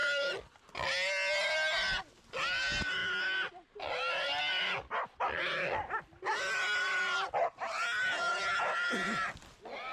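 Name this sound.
pig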